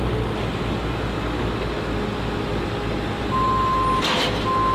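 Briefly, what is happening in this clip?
Diesel farm machinery running steadily.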